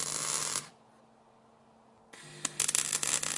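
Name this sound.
arc welder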